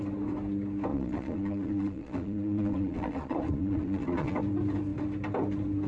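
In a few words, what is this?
washing machine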